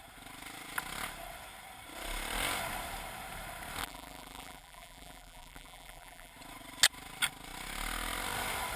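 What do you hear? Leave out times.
Dirt bike engine running, its speed rising and falling as the bike rides over a rough dirt trail, heard on board from a helmet camera along with the clatter of the bike over the bumps.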